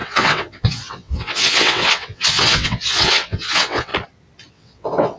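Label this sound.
book pages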